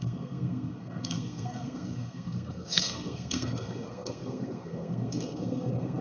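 Rustling and scraping with several sharp clicks, the loudest about two and a half seconds in.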